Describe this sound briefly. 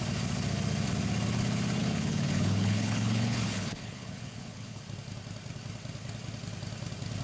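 Harley-Davidson Sportster Forty-Eight (XL1200X) 1200 cc air-cooled V-twin idling through its stock Japan-market muffler, just after starting.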